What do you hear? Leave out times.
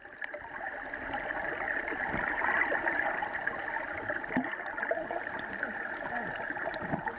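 Water rushing and gurgling as heard through a camera held underwater beneath a waterfall: a steady muffled wash.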